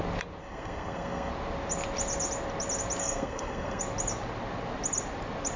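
A cat's toy mouse on a string chirping like a bird: groups of short, very high chirps from about one and a half seconds in, after one sharp click near the start.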